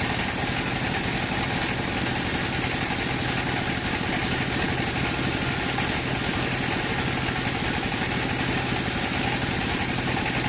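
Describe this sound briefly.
Sawmill band saw cutting through a large wooden slab, a dense steady hiss of blade in wood over the machine's drone.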